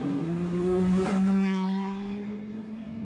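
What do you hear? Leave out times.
Modified cars revving hard and spinning their tyres in burnouts and launches, one after another, with tyre squeal.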